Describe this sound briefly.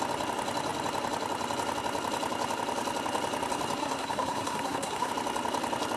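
Electric sewing machine running steadily at speed, sewing a long straight quilting stitch through layered cotton fabric and batting, with a fast, even stitching rhythm and no pauses.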